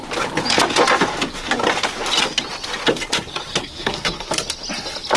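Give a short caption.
Wooden paddle stroking through lake water.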